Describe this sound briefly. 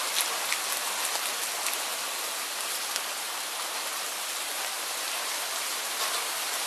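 Steady rain falling: a dense, even hiss with many separate drop taps scattered through it.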